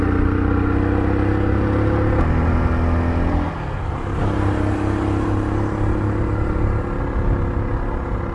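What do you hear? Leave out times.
Motorcycle engine under way.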